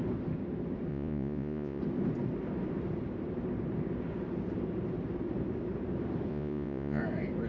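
Steady road and tyre rumble inside the cabin of a Tesla electric car cruising at speed, even and low-pitched throughout.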